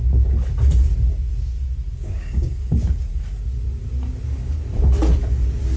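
Low, steady rumble of a truck going past, with a few short, soft knocks scattered over it.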